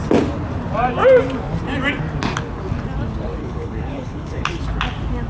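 A pitched baseball smacks into the catcher's mitt with one sharp pop, and about a second later a voice calls out loudly. A few lighter clicks follow later on.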